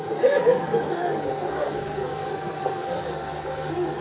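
A steady electrical or mechanical hum with a constant high tone, under faint murmuring voices that fade after the first second or so.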